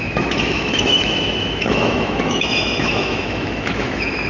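Badminton rally: several sharp racket strikes on a shuttlecock over a few seconds, the loudest a little past halfway, with shoes squeaking on the court floor.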